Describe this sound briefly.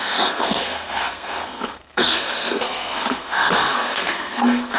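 A person's breathing and sniffing close to the microphone, with scattered clicks of the camera being handled.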